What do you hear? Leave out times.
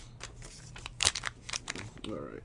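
Foil trading-card packs crinkling and clicking as they are handled and stacked on a table, with irregular sharp clicks.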